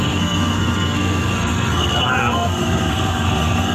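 Walk-in freezer condensing unit running: a steady hum of its compressors and condenser fans, with a brief voiced sound about two seconds in.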